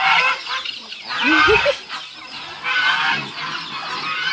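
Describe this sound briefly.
A large mixed flock of farmyard poultry, with geese, ducks, guinea fowl and chickens, calling all at once in a continuous din of overlapping clucks and honks. The birds are hungry and waiting to be fed.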